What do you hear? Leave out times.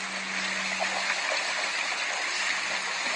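Shallow creek water running steadily over the streambed, with a low steady hum underneath.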